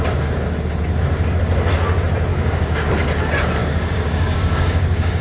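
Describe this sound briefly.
Hitachi excavator's diesel engine running steadily while its bucket crunches and scrapes a pile of twisted steel roofing, with a couple of sharper metal clanks and short metallic squeals.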